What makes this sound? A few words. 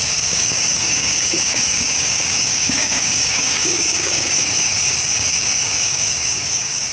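insects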